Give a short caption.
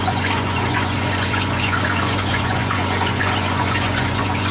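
Aquarium pump running: water trickling and bubbling steadily over a constant low hum.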